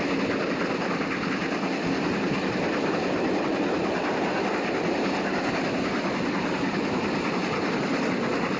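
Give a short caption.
Passenger coach of a steam-hauled train running at speed, heard from an open window: a steady rush of wheel-on-rail noise and wind.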